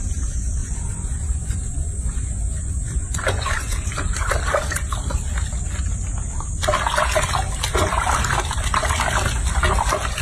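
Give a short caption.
Water splashing and sloshing in a sink basin as hands scrub and rinse a baby macaque.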